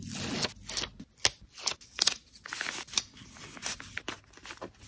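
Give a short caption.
Paper crafting at close range: a pencil scratching along a ruler on kraft paper, paper and cutouts being handled and torn.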